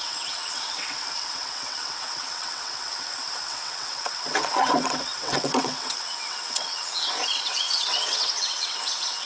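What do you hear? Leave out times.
A few sharp knocks and thumps on a plastic kayak as a landed common carp is handled.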